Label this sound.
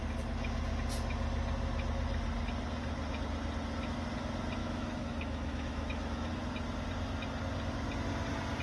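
truck engine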